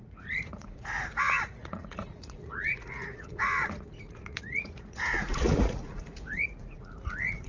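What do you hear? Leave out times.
A flock of house crows cawing over food: harsh, short calls from many birds, overlapping and following one another in quick succession.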